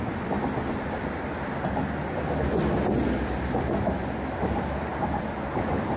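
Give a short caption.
Steady rumble of vehicle traffic on a bridge.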